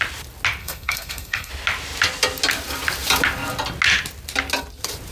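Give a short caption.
Monopoly game pieces being set down and moved on the board: a run of small, irregular clicks and taps.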